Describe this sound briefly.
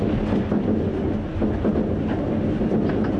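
Train running along the track, heard from the driver's cab.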